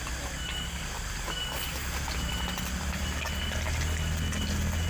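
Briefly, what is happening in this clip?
A wood cooking fire and the hot oil in the wok over it, crackling with scattered sharp pops over a steady hiss.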